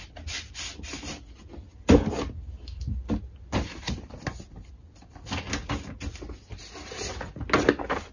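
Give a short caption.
Cardboard record jacket and paper inner sleeve rustling and scraping as a vinyl LP is slid out, in uneven bursts with scattered light clicks and taps.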